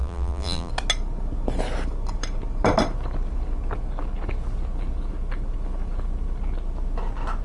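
Fork clinking and scraping against a dish of pasta during eating: a few light clicks, a short scrape, then two louder knocks about three seconds in, followed by faint ticks.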